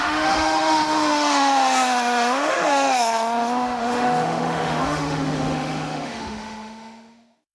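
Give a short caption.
Drift cars sliding on a track: engines revving with a rising and falling note, and tires squealing.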